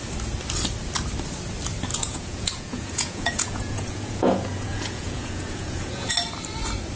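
Metal spoon clinking and scraping against a glass bowl while eating: a scattering of short, light clinks, with one louder knock just past halfway, over a steady low hum.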